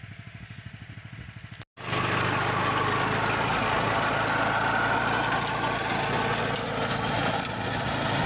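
Swaraj Code mini tractor's engine runs with an even rapid pulse. After a brief break about two seconds in, it works under load while the rear rotavator churns dry soil, a loud, steady clatter and hiss of earth and stones over the engine note.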